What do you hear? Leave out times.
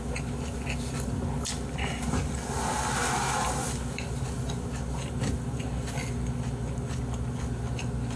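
Close-up mouth sounds of a person chewing a big mouthful of bossam, with scattered wet clicks.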